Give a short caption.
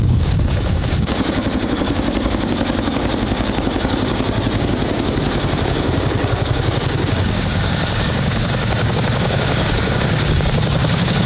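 Boeing CH-47 Chinook tandem-rotor helicopter hovering low under a sling load: a dense, rapid beat from the rotors over a deep rumble, with a steady high turbine whine above.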